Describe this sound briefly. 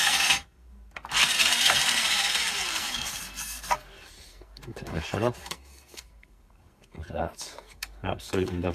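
Tamiya Comical Avante RC buggy's stock electric motor and four-wheel-drive gearbox revving with the wheels spinning free in the air.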